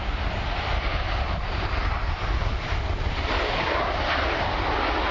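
Boeing 737-800's CFM56-7B jet engines running loud and steady during the landing rollout, the roar growing louder and harsher about halfway through.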